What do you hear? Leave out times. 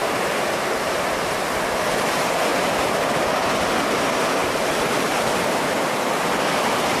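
Ocean waves washing ashore.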